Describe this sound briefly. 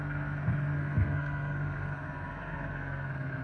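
Loadmaster rear-loader garbage truck.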